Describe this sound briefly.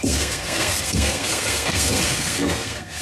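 A paper towel wiped back and forth over a wooden workbench top: a dry rubbing sound that swells with each stroke, with a few soft knocks.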